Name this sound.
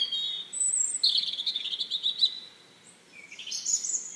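birds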